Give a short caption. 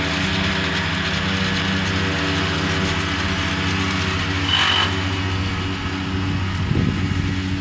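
A motor engine running steadily at an even pitch.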